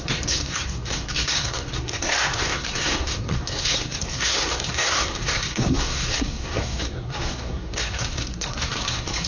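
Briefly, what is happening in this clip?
Basketball trading cards flipped through by hand, an irregular run of soft clicks and rustles as the cards slide and snap off the stack, over a low steady hum.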